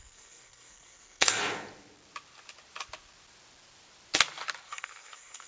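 Two airsoft gun shots about three seconds apart, each a sharp crack followed by a few lighter clicks and rattles.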